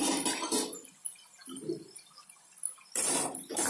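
Metal utensils scraping and clinking in a stainless steel kadai of hot frying oil: a short burst just after the start and a louder one about three seconds in, as a wire-mesh skimmer goes in to lift out the fried brinjal slices.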